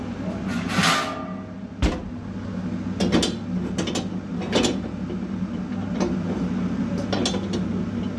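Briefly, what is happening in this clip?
Chicken pieces deep-frying in hot oil, a steady hiss and hum.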